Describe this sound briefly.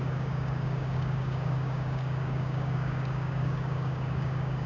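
A steady low hum over an even background hiss.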